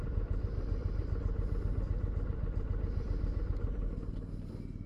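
Motorcycle riding along, its engine and wind noise steady, then easing off and getting a little quieter about four seconds in.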